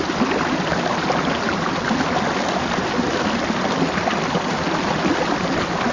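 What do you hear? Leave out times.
Small mountain creek rushing and babbling over rocks, a steady wash of water.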